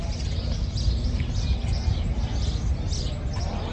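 Small birds chirping repeatedly over a steady low rumble of outdoor background noise.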